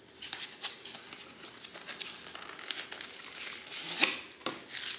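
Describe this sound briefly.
Packaging crinkling and tearing by hand, on and off, as a product box is unpacked.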